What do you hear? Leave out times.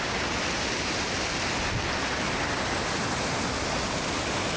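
Swollen river in flood, its fast water rushing steadily.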